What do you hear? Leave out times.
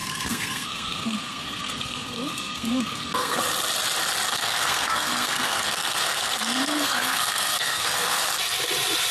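Food frying in hot oil in an iron wok over a wood fire, stirred with a metal ladle.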